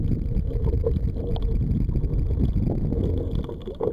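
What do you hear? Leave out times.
Muffled underwater sound picked up by a submerged camera: a steady low rumbling of water with scattered faint clicks and knocks.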